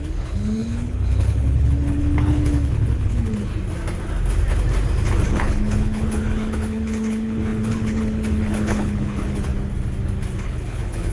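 Double-decker bus engine and transmission heard from the upper deck as the bus drives on: a deep rumble with a whine that rises, then drops away about three and a half seconds in, followed by a steady hum, with a few short rattles.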